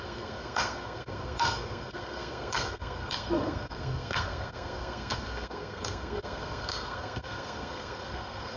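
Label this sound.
knife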